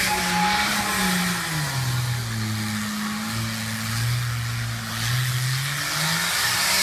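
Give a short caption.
A Jeep Grand Cherokee's engine revving up and dropping back again and again as it spins doughnuts on a grass field. The revs climb hard in several rounds, with a rushing noise over the loudest stretches.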